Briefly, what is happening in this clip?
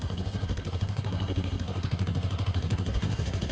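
John Deere 420W tractor's two-cylinder engine running.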